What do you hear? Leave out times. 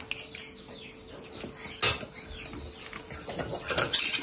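Serving spoon and knife clinking against a metal baking tray and china plates, with a few separate clinks.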